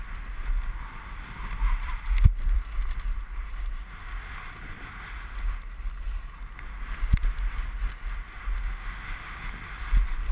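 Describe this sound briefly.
Skis carving down a packed-snow piste.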